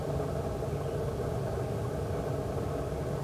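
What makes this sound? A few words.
hawk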